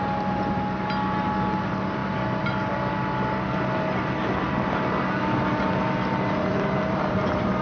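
Heavy diesel engines running steadily, a low drone with a few thin whining tones that shift in pitch now and then.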